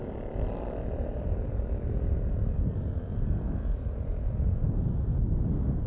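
Steady wind rumble on the microphone of a scooter rider moving along a road, mixed with the drone of the scooter's own engine and the many motorcycles and scooters ridden close alongside.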